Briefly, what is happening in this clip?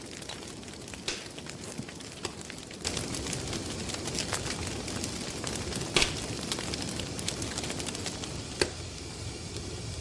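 Crackling wood fire.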